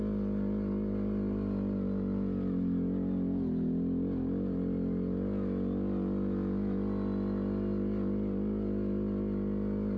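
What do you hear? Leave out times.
ATV engine running under load.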